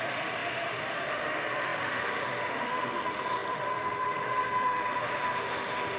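A steady rushing noise like an electric train, building up at the start and then holding, with a high steady whine through the middle.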